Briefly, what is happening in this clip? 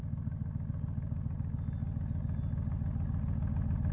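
Mercedes-AMG GT3's 6.3-litre V8 running at a steady, even idle.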